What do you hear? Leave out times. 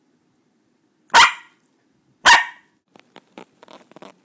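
Small Schipperke dog giving three sharp single barks.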